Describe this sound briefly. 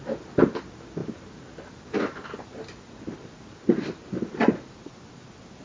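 A handful of short, irregular knocks and clicks.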